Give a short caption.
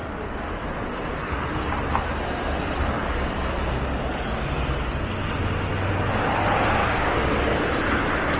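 City road traffic: cars passing with a steady low rumble of engines and tyres.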